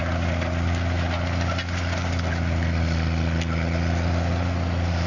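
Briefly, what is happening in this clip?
Case IH Quadtrac tracked tractor's diesel engine running steadily under load while pulling a tillage implement, a constant deep drone with little change in pitch.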